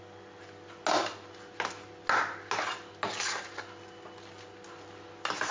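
A steel spoon stirring thick batter in a stainless steel bowl while baking soda is mixed in, knocking and scraping against the bowl in a run of sharp clinks that starts about a second in.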